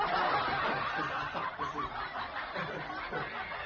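Canned audience laughter: many voices laughing together, starting suddenly and thinning slightly toward the end.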